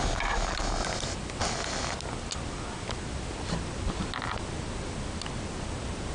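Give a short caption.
Camera handling noise: scattered sharp clicks and a few short rustles as the handheld camera is moved, over a faint steady hiss.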